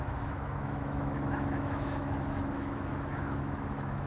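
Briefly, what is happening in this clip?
A steady low hum with several level tones, over a constant rushing noise.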